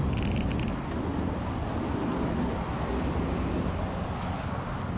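Road traffic: cars passing on a busy avenue, an even low rumble of engine and tyre noise. A brief cluster of high clicks comes about half a second in.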